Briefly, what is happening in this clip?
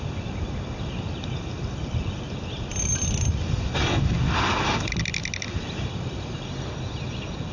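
Steady low rumble of wind buffeting the microphone in an open canoe on a river.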